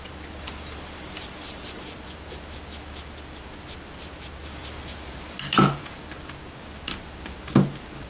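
Paintbrush clinking against a small glass water jar as it is rinsed: a loud, ringing double clink a little over five seconds in, then two lighter knocks over the next two seconds. Before that there are only faint soft ticks of brushwork.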